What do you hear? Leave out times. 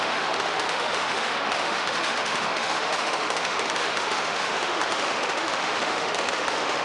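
A traca, a long string of firecrackers, going off in a dense, unbroken crackle of rapid bangs.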